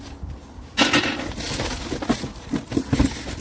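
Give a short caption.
Irregular knocks, clicks and clatter from handling grill parts during assembly, with stretches of rustling.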